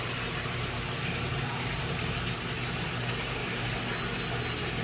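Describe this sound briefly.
Steady rush of running water in a fish pond, such as a filter return splashing in.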